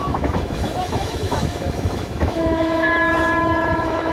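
Rumble and wheel clatter of a moving passenger train, heard from an open coach door. About two and a half seconds in, an electric locomotive's horn sounds one long, steady blast of several tones together.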